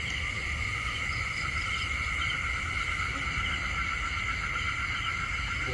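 Steady night chorus of insects and frogs: a continuous high-pitched trilling drone with no break.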